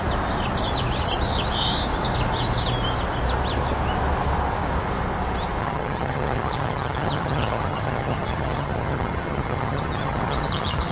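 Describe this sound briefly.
Small birds chirping on and off over a steady low outdoor background rumble.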